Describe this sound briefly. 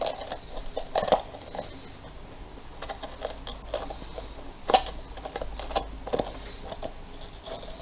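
Small knife cutting through the crisp flesh of a green bell pepper to loosen its seed core: faint, irregular crunchy snicks and scrapes.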